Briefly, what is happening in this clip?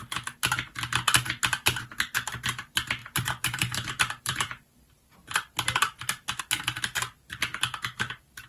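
Fast typing on a Keychron mechanical keyboard.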